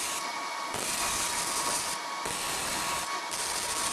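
Electric arc welding on steel: the hiss and crackle of the arc in runs of about a second, stopping briefly three times as he pauses between welds.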